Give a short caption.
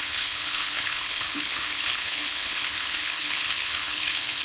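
Drumstick (moringa) flowers and shallots frying in ghee in a pan with a steady sizzle, stirred now and then by a spatula.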